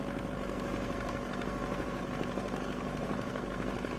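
Small motor launch's engine running steadily under way, heard from aboard the open boat, an even fast chugging note. It starts suddenly just after the start and cuts off near the end.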